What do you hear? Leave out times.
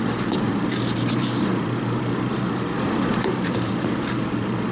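Small knife slicing and chopping a cherry tomato on a miniature wooden cutting board: soft cutting scrapes broken by several sharp taps of the blade against the board, over a steady low hum.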